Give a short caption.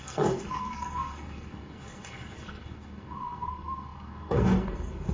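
Kitchenware knocking at a stainless-steel sink.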